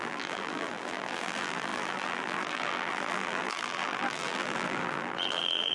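Ice hockey practice on a rink: skate blades scraping the ice and a steady wash of rink noise, broken by several sharp knocks of sticks and pucks. Near the end a whistle blows one steady blast of about a second and a half.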